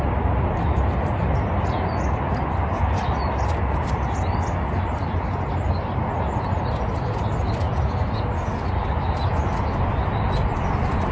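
Small birds chirping faintly and intermittently over a steady low rumble of outdoor background noise.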